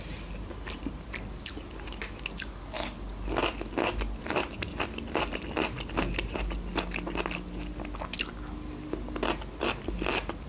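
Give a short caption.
Close-miked chewing of a mouthful of meat-stuffed bell pepper: many short, irregular wet clicks and smacks of the mouth and teeth.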